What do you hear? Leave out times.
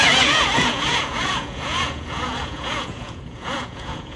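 Cordless hand drill running a thin bit into a bowling ball's resin shell, on a battery that is nearly run down.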